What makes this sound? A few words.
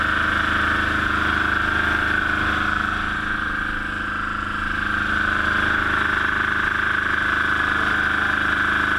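boat engine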